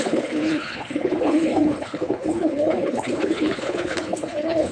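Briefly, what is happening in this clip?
Domestic pigeons cooing, several birds calling over one another in repeated warbling coos, with a few light ticks among them.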